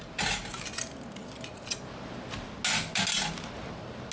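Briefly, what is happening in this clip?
Thin stainless-steel plates of a flat-pack camping stove stand clinking and scraping as they are slotted together, in a string of short metallic clatters.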